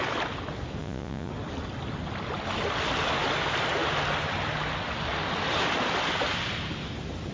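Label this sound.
aquarium bubbles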